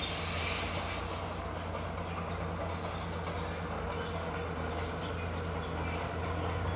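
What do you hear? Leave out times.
Crawler bulldozer's diesel engine running steadily under load while its steel tracks clank and squeal as it pushes crushed stone.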